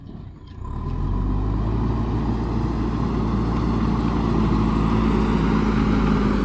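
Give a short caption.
JCB backhoe loader's diesel engine working under load as the front loader bucket pushes soil, running up and dropping back several times.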